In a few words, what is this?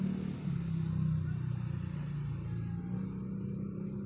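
vehicle engine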